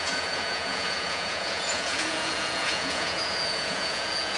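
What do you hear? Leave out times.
BNSF diesel locomotives rolling slowly past, their wheels squealing steadily on the rails over the rumble of the wheels and engines.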